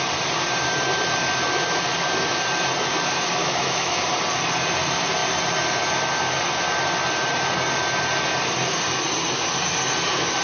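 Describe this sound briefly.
Handheld hair dryer running steadily: a continuous rush of blown air with a thin, steady whine.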